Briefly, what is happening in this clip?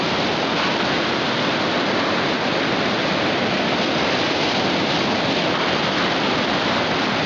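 Ocean surf and rushing water.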